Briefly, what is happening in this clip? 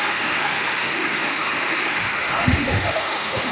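Steady rushing of running water.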